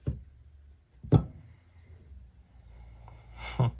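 Handling noises from a partly disassembled folding knife and its G10 handle scale: a light click, then a sharper knock about a second in, and a rising rustle ending in another knock as the knife is set down on the work mat.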